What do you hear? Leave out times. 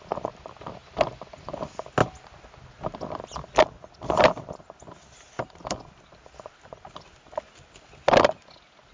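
Irregular knocks and clicks, about a dozen, scattered unevenly with quieter stretches between.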